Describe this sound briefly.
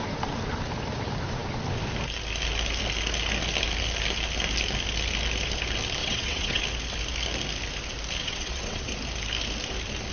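Steady rain falling.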